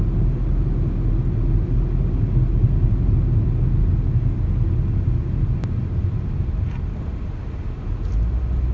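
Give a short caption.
Car driving along a road: a steady low rumble of tyres and engine.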